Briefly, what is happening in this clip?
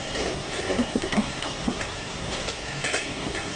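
Scattered sharp clicks and rattles of a young squirrel's claws on the wire bars of its cage as it climbs along the cage roof, over a steady hiss.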